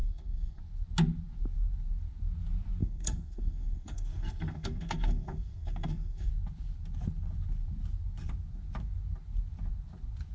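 Hands handling a rubber fuel hose and its quick-disconnect fitting at the fuel pump opening: scattered light clicks, taps and rubs, the sharpest about a half and two and a half seconds in, over a low steady hum.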